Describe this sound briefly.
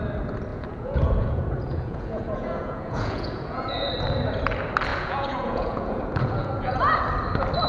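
Volleyball being hit and bouncing on a wooden gym floor in a large hall, a few sharp smacks.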